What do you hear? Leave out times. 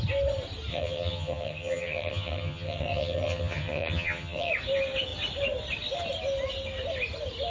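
Many birds chirping in a dense, unbroken chorus, with a lower wavering call running underneath.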